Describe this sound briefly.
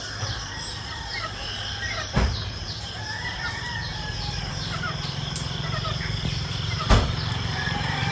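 Morning ambience of a rooster crowing and other birds calling over a faint steady chorus of insects.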